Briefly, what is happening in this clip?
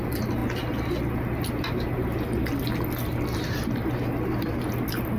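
Close-up eating sounds: chewing mouthfuls of rice and curry, and wet squishing as fingers mix rice with curry gravy on a plate, with scattered small clicks. A steady low hum runs underneath.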